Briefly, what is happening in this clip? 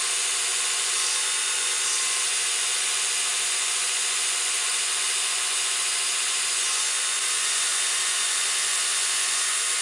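Bridgeport milling machine cutting a slot in a metal block with an end mill: a loud, steady whine that shifts slightly in pitch a few times.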